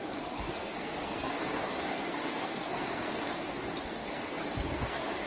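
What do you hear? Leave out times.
Heavy hurricane rain pouring steadily, an even rush of water.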